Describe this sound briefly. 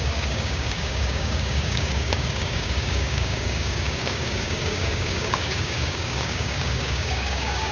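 Steady rain falling on leaves and bare ground, with a few sharper drop ticks now and then.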